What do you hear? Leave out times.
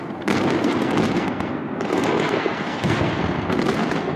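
Aerial mascletà: a dense, continuous barrage of firecracker bangs bursting in the sky, the sharp reports running into one another without a break.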